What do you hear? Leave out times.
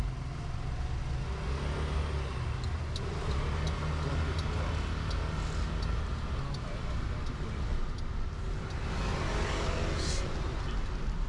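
Steady low rumble of a car's engine and road noise, heard inside the cabin while driving.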